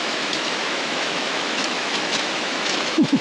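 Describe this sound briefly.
Heavy rain pouring down in a steady hiss, with drops pattering close by on an umbrella overhead.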